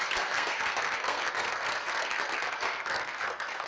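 Audience applauding: many people clapping at once in a dense, steady patter of claps.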